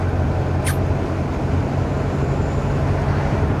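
Truck's diesel engine droning steadily at cruise, with tyre and road noise, heard from inside the moving cab.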